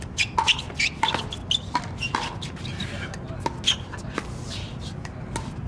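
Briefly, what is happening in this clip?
Pickleball paddles striking a plastic pickleball in doubles rallies.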